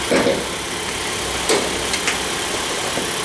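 2017 Mitsubishi ASX's engine idling with a steady low hum, broken by a couple of short knocks about a half and one and a half seconds in.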